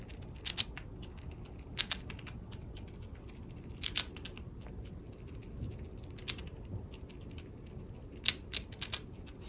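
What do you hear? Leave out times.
Siberian chipmunk gnawing on a piece of pumpkin.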